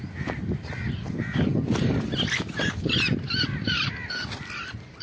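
Footsteps and rustling in dry grass and leaves as a shot bird is reached for and handled, with wild birds calling repeatedly, most busily in the second half.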